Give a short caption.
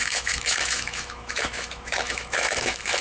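Trading-card pack wrapper and cards being handled.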